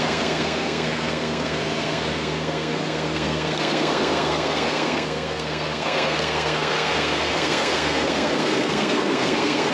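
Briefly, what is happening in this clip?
Sea waves washing against the shore.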